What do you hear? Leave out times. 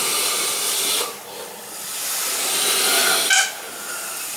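Caulking gun being worked while running a bead of silicone sealant: two stretches of soft hissing.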